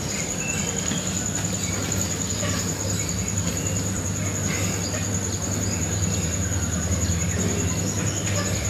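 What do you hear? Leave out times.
A steady high-pitched insect trill over a low steady hum, with faint scattered clicks.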